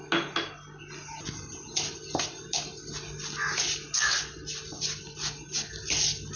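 Metal spoon stirring and scraping crumbly crushed chocolate-biscuit mix in a plastic bowl: a run of irregular light clicks and scrapes, several a second.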